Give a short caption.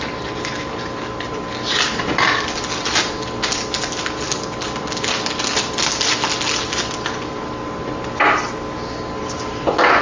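Cardboard battery box and its paper and plastic packaging being opened and handled on a hard tabletop.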